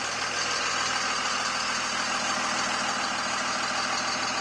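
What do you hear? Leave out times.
Dodge Ram 3500's 5.9-litre Cummins turbo-diesel inline-six idling steadily.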